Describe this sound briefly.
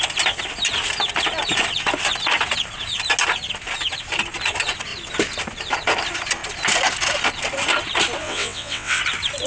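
Chickens clucking, over short light clicks and scrapes of thin wire being twisted through a galvanized iron sheet.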